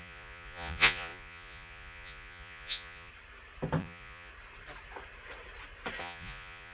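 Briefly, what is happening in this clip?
A cardboard box being handled: several light knocks and taps.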